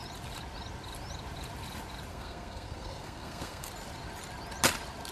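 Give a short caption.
Rustling of leaves and undergrowth.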